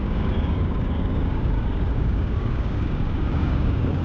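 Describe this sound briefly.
Commuter motorcycle riding through city traffic, heard from a camera on the rider: a steady rush of wind and road noise over the bike's engine.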